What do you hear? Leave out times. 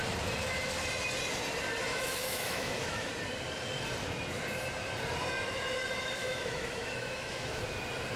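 Double-stack intermodal container cars rolling past close by: a steady rumble and clatter of steel wheels on the rails, with wavering high whines and squeals from the wheels.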